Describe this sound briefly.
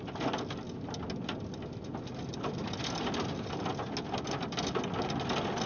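Steady rain falling from a supercell's rain shaft, with many sharp drop strikes.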